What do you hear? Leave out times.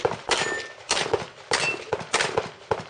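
Semi-automatic pistol fired rapidly, about a dozen sharp shots in quick pairs and short strings at uneven spacing, each with a brief fading tail.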